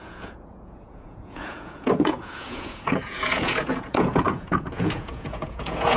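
Broken scrap wood and junk from a demolished chicken coop being handled: irregular wooden knocks, clatter and scraping that start about two seconds in and grow busier toward the end.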